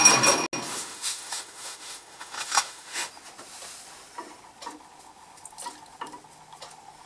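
Boxford metal lathe running with a steady whine that cuts off suddenly under a second in as the spindle is stopped. Then come scattered light metallic clicks and taps as the stopped work is handled and a micrometer is set on the turned steel bar.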